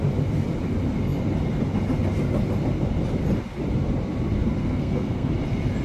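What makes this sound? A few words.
train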